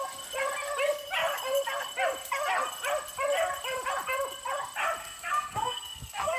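A pack of beagles baying in overlapping voices, a steady run of barks several times a second: hounds giving tongue as they run a rabbit's track.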